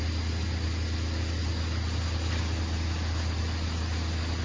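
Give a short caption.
Heavy machinery engines running steadily, a deep, unchanging drone from a truck-mounted tub wood shredder and a grapple wheel loader working beside it.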